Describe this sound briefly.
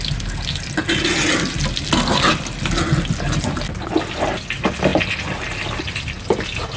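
Bolani, stuffed flatbreads, frying in a pan of oil over a wood fire: a steady sizzle with crackles, and a metal spatula clicking and scraping against the pan.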